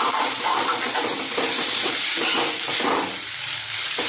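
Metal spoon scraping and stirring mutton pieces in an aluminium kadai, a stroke about every second, over a steady sizzle of frying; the meat has cooked down dry. The strokes pause briefly shortly before the end.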